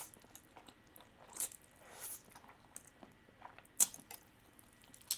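Close-miked eating sounds of spicy instant fire noodles being slurped and chewed: short, irregular wet slurps and mouth sounds, the loudest about four seconds in and again near the end.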